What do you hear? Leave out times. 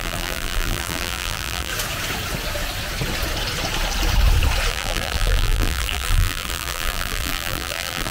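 Seawater lapping and trickling beneath a wooden plank pier, a steady wash of water sound broken by a few dull low thuds.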